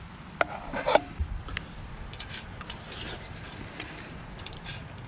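A spoon clinking and scraping against a metal camping pot during eating, in scattered short clicks and scrapes.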